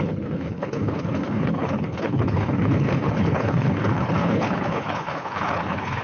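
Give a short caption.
Rain in a thunderstorm.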